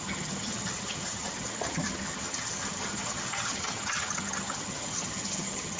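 Rabbits nibbling and chewing fresh basil leaves and stems: faint, irregular crunching and rustling, with a couple of crisper snaps about one and a half and three and a half seconds in.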